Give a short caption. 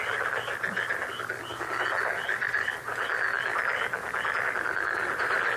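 Countryside ambience: a continuous chorus of frogs calling.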